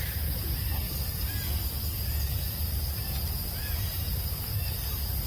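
Forest ambience: a steady high insect drone over a low rumble, with a few faint short chirps in the middle.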